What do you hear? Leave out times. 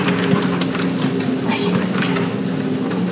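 NordicTrack Summit 4500 treadmill running with a steady motor hum while a pit bull walks on the belt, panting.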